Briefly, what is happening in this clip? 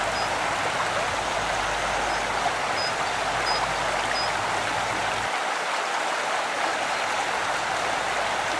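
Shallow forest stream running steadily over rocks.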